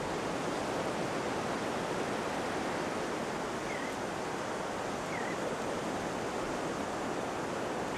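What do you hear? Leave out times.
Steady wash of small surf breaking and running up a flat, wet beach.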